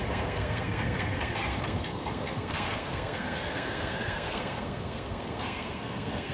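Narrow-gauge steam train pulling into the station: the locomotive passes and the coaches roll by, wheels clicking over the rail joints over a steady rumble. A hiss sounds from about two and a half to four and a half seconds in.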